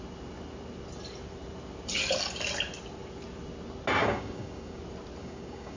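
Tequila being poured for a cocktail: a short splash of liquid about two seconds in, then a single sharp clink of glass or metal about four seconds in.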